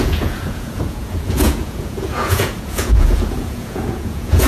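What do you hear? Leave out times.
Bare feet thudding and stepping on an exercise mat during alternating forward lunges.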